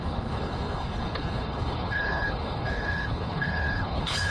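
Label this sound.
backup alarm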